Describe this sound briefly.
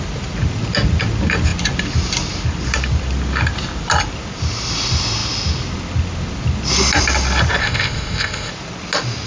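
Small brass parts handled on a stone work plate: scattered light clicks and taps as pieces are picked up and set down.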